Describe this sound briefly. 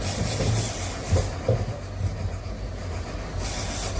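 Fishing boat's engine running steadily under way, heard from inside the cabin.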